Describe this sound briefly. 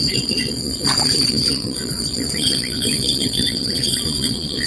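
A steady, high insect chorus runs throughout, in two pulsing bands, over a steady low rumble.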